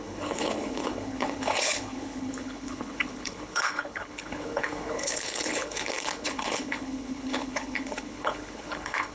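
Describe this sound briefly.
Raw fish-sauce-pickled blue swimming crab being broken apart by hand and eaten: scattered sharp cracks and clicks of shell.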